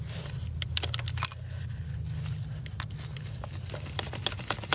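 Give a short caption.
Small, scattered metal clicks and taps as a diesel injector's hold-down claw and bolt are fitted by hand.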